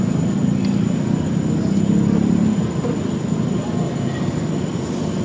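Steady low rumble of a distant engine, swelling a little about half a second in and easing off about three seconds in, with a faint steady high whine above it.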